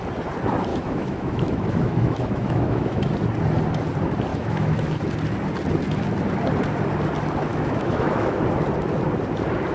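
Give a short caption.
Wind buffeting the microphone of a camera carried by a runner, with a low rumble and footfalls underneath.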